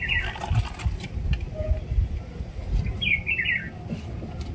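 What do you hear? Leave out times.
Birds calling.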